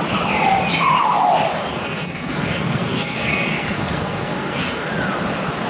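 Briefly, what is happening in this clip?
Australian magpies singing.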